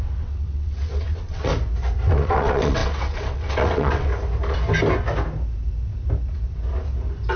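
Irregular knocks, clatter and rustling from a person rummaging and handling objects, over a steady low hum.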